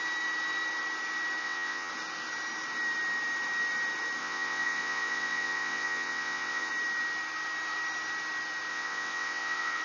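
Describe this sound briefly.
Deerma DEM-CF30W hair dryer switched on: its whine climbs quickly to a steady high pitch over the rush of air, runs evenly.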